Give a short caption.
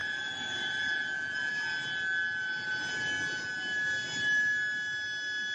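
Steel-bar induction reheating furnace running, its coils giving off a steady high-pitched whine with fainter overtones, over a broad rumble of the roller conveyor line.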